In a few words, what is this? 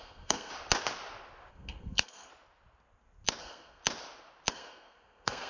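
gunshot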